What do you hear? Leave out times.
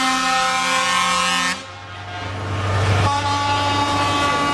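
Truck air horns sounding long, steady chords one after another as a convoy of trucks passes.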